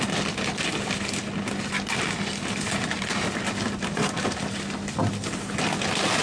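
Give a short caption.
Plastic courier bag crinkling and rustling as it is pulled open by hand.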